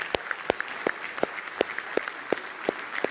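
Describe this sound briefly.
Audience applauding steadily.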